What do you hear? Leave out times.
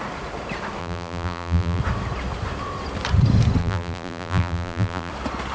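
Horse's hoofbeats at a canter on a soft arena surface: irregular dull thuds and knocks.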